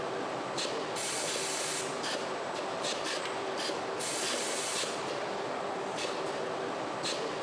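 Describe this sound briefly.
Robotic spot-welding cell in a car-body shop running.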